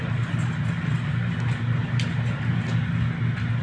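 A steady low electrical hum, with two faint clicks about 2 and 3.3 seconds in, typical of a stylus tapping a drawing tablet while a straight-edged lasso selection is being clicked out.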